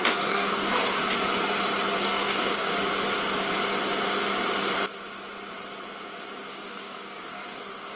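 Oil sizzling steadily in a karahi as handesh deep-fry on a gas hob, over a steady hum, with a light click near the start. About five seconds in the sound drops suddenly to a quieter steady hiss and hum.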